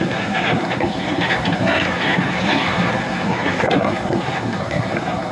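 Burning sneakers crackling, with a single thump about three and a half seconds in as a heap of cut-up shoe pieces drops onto the burning shoe.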